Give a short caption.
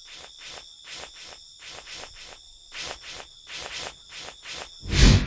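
Crickets chirping.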